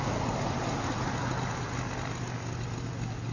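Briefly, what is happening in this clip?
Cessna U206G Stationair's single piston engine and propeller running at low taxi power.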